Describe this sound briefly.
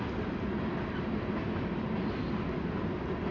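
Steady rushing of a river's current, an even noise with no breaks.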